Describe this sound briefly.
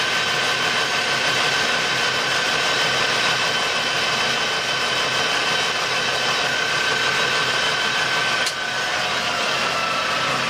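Colchester Student metal lathe running with a steady whine over mechanical noise as it turns a copper disc on a mandrel.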